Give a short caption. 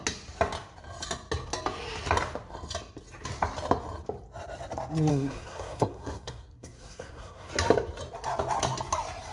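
A metal utensil scraping and knocking against the sides of a stainless steel pot as seasoned chicken wings are stirred and tossed, in quick irregular strokes.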